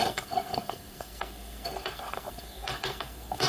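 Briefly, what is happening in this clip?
Small rotary tool with an abrasive grinding stone, its motor running with a steady whine while the stone grinds rust off a metal belt buckle.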